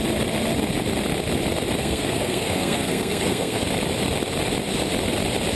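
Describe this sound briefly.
Toyota Corolla 1.6 rally car driven hard on a stage, heard from outside the cabin.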